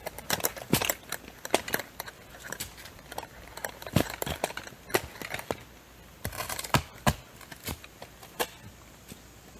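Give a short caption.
Shovel blade digging into soil by hand: a quick run of short, sharp scrapes and hits.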